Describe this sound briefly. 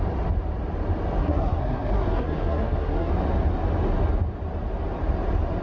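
Steady flight-deck noise of an Airbus A300-600 taxiing: a heavy low rumble under a broad rush of engine and airflow noise.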